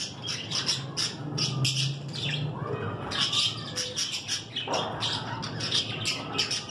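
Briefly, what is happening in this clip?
Small caged parrots, budgerigars and blue masked lovebirds, chirping and chattering together in a continuous stream of quick, high-pitched chirps.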